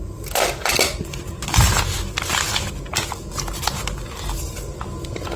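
Paper pages of a handmade journal being flipped by hand: rustling and sharp flaps of paper, loudest about half a second in.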